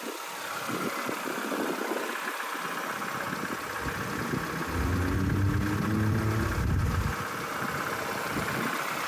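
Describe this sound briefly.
A Honda Civic SiR's 1.6-litre DOHC VTEC four-cylinder engine idling steadily with the hood open.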